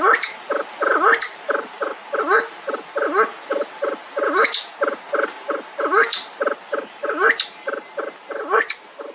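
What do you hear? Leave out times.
Kalij pheasants clucking.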